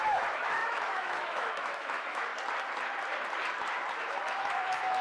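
Audience applauding steadily, with a couple of long, drawn-out calls from voices in the crowd: one right at the start and another about four and a half seconds in.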